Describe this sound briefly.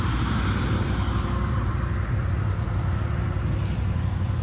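ATV engine running steadily at low trail-crawling speed.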